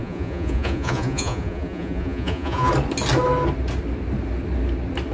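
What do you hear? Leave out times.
A CNY computerized embroidery machine running, with a steady low hum and irregular mechanical clicking from its needle and frame mechanism.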